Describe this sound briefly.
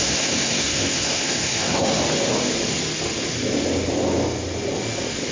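Hissing, breathy texture from a free-improvised trumpet and drum performance.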